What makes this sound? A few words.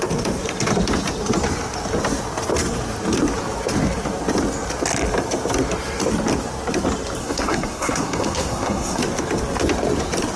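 footsteps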